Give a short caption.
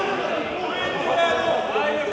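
Futsal ball being kicked and bouncing on a sports-hall floor, with players' shouts echoing in the large hall.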